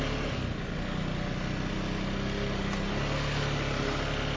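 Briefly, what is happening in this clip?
Can-Am Outlander 700 ATV engine running while riding a trail, its pitch rising and falling with the throttle.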